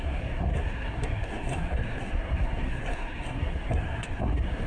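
Passenger train running, heard from inside the carriage: a steady low rumble of wheels and car body, with a few short knocks about half a second in and twice near the end.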